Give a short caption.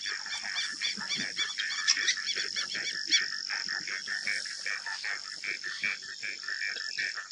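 A continuous chorus of small wild animals calling: fast, rhythmic pulsed trills layered over one another.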